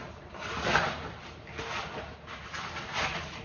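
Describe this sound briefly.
Rubber cleaning gloves being pulled on and worked onto the hands: irregular rubbery rustling with a few light knocks.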